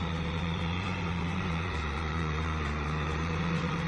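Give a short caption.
Kubota M6040SU tractor's diesel engine running steadily under load as it drives a rotary tiller through flooded paddy mud.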